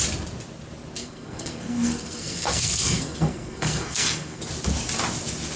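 Scattered light knocks and clicks of wooden shape pieces handled on a wooden puzzle board and tabletop, with paper rustling as pages of a manual are turned. The sharpest knock comes about three and a half seconds in.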